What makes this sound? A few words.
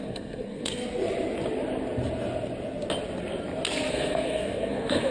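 hockey puck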